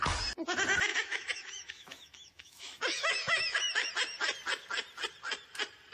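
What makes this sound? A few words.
laughter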